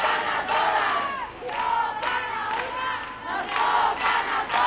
"El violador eres tú": el potente himno feminista nacido en Chile. Cantado en una manifestación feminista en Valencia, España.
Sound hunter from Valencia, Spain